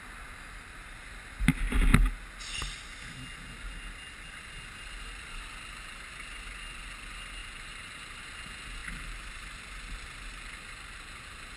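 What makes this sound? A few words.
wind noise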